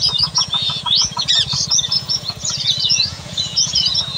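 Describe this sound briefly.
Many small birds chirping together: a dense chorus of short, high chirps throughout.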